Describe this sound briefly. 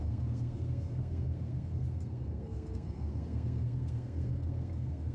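Scania K230UB city bus's five-cylinder diesel engine running with a steady low drone, with a faint whine that rises and falls in pitch.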